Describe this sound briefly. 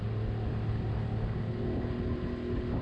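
Outboard motor of a small speedboat running hard at planing speed, its steady hum drifting slightly in pitch, over wind and the rush of the hull through choppy water.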